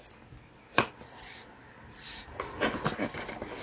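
Fingers handling and turning a cardboard perfume box: a single light tap about a second in, then soft rubbing and scraping of skin on the box's card from a little past two seconds on.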